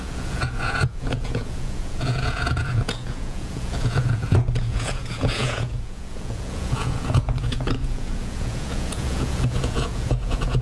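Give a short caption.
Small hand carving gouge cutting into a wooden board: uneven runs of scraping strokes and short clicks as the blade shaves out chips, with a hand rubbing and brushing across the carved surface. A steady low hum runs underneath.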